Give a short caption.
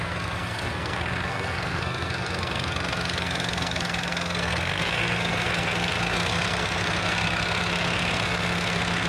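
Heavy diesel engines running steadily under load as a Massey Ferguson tractor tows a combine harvester that is stuck in a wet rice paddy.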